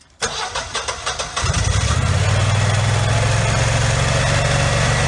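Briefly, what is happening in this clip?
Generac 13kVA gas standby generator starting.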